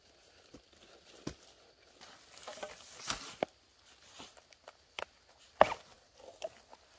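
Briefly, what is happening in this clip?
Digging a bamboo shoot out of loose soil: scattered knocks and thuds of a metal-bladed digging bar and hands scraping away soil and dry bamboo leaves.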